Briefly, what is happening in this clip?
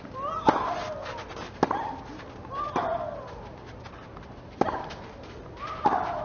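Tennis rally.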